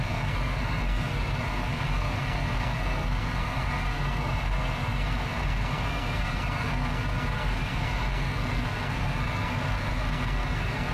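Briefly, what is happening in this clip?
Steady loud running of a restaurant kitchen's wok burner and extraction fans, with a constant hum.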